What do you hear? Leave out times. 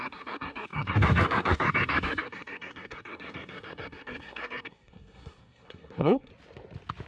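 P-SB7 spirit box sweeping through radio frequencies: a rapid, choppy stream of static and clipped radio-voice fragments, with louder stretches.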